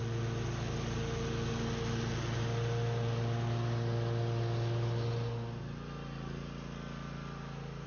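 Gravely zero-turn riding mower's engine running steadily with its blades cutting tall, wet grass, loud while the mower passes close by. About five and a half seconds in it turns quieter and its tone shifts as the mower drives away.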